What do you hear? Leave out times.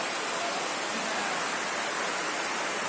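Heavy rain pouring on a tent roof: a steady, dense hiss, with faint voices murmuring under it.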